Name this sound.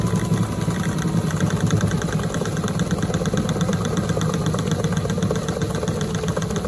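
toy washing machine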